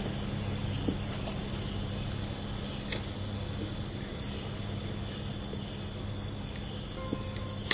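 Crickets chirring in a steady, unbroken high-pitched trill over a low hum. One sharp click sounds near the end, and a fainter one at the very start.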